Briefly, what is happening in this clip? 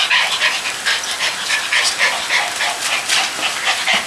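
Schipperke dogs panting in short, quick breaths during play-wrestling.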